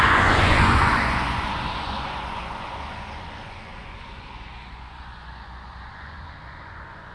lipperscheid, E421, traffic
At the regional highway E421 on a Saturday evening. The sound of different kind of cars and a motorbike passing by in both directions of the street.
Lipperscheid, E421, Verkehr
Auf der Regionalstraße E421 an einem Samstagabend. Verschiedene Geräusche von Autos und ein Motorrad, die in beide Richtungen der Straße fahren.
Lipperscheid, E421, trafic
Sur la route régionale E421, un samedi soir. Différents bruits d’automobiles et une moto qui passent sur la route dans les deux sens.
Project - Klangraum Our - topographic field recordings, sound objects and social ambiences